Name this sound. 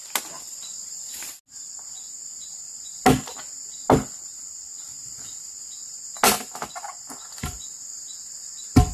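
chopping wood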